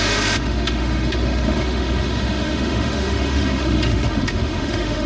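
A car driving along a rough country road, heard from inside the cabin: steady engine and road rumble with a few light clicks and rattles.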